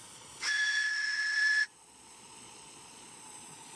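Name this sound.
steam whistle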